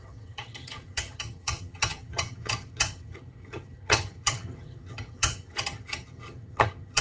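Irregular light clicks and taps of small metal tools on the parts of a circular saw being taken apart, a few a second, over a low steady hum.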